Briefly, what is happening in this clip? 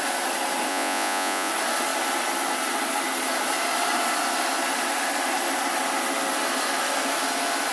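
Alfawise X5 robot vacuum cleaner running in automatic cleaning mode: its motors switch on at once and keep up a steady whir of several steady tones over a hiss.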